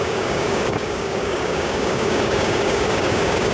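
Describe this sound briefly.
Steady rushing of wind and thrown-up snow along the cab of a Croatian Railways class 1141 electric locomotive running at about 100 km/h through deep snow, with the train's running noise beneath. The level shifts a few times.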